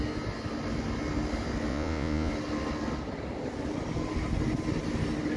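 Steady low hum over a rumbling noise on a railway station platform, with a faint droning tone; no train passes on the nearby tracks.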